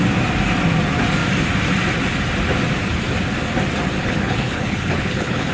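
Steady rain falling, an even rushing noise with a low rumble underneath.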